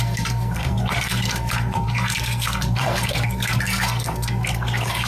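Tap water running from a kitchen sink faucet onto a dog's coat, with irregular splashing and dripping as hands scrub the wet fur in the sink. A steady low hum runs underneath.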